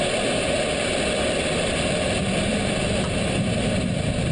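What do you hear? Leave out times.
Light aircraft's engine heard from inside the cockpit, running up to takeoff power as the takeoff roll begins.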